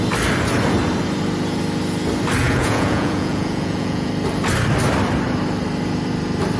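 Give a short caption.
Silo corrugated sheet roll forming machine running: a steady machine hum.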